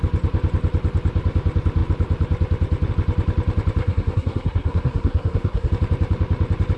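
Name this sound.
motorcycle engine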